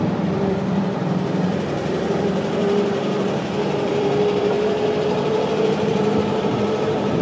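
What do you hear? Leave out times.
1951 Chevrolet 3100 pickup's rebuilt 235 straight-six engine running steadily as the truck drives slowly past at parking-lot speed.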